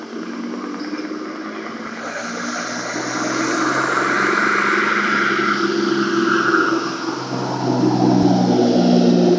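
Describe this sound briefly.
A vehicle passing on the street.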